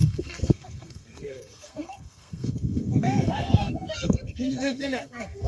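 Several people talking at once in a language the recogniser did not catch, with a few low knocks near the start.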